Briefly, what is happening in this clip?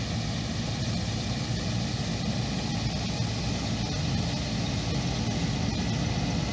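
John Deere combine harvesters running under load while harvesting canola, engine and threshing machinery making a steady drone with a constant hum.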